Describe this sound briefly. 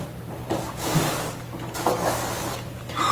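Rabbit eating dry food mix from a ceramic bowl: soft, irregular crunching and rustling as it chews.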